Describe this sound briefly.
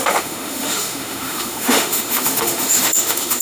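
A metal slip-on motorcycle exhaust silencer being twisted loose and pulled off its link pipe by hand.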